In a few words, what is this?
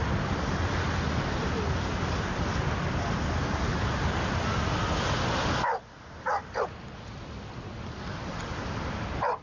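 dog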